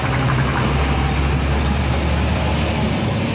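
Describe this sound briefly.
Heavy road traffic close by.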